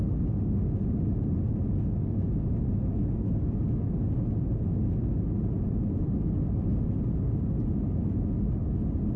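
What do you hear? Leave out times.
Airbus A321 cabin noise on the ground.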